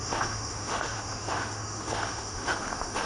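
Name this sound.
footsteps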